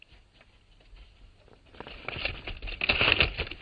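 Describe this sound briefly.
Red fox cubs scrabbling and rustling over dry leaves and debris close to the microphone.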